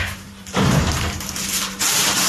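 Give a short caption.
Off-camera handling noise: about half a dozen short rubbing and scraping sounds of things being moved about on a table.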